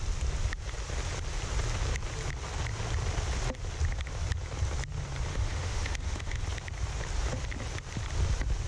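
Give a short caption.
Wind buffeting the microphone in a heavy, uneven rumble over a steady rush of surf, with scattered light knocks.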